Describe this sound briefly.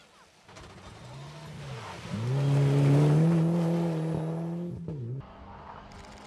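Rally cars driven flat out past the spectators, their engines revving hard, with the pitch climbing and dropping again and again through gear changes and throttle lifts.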